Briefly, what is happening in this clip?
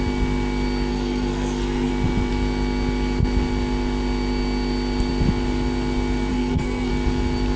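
Low, steady electrical hum made up of several steady tones.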